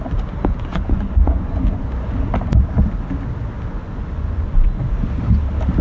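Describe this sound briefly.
Wind buffeting a phone's microphone outdoors, an uneven low rumble.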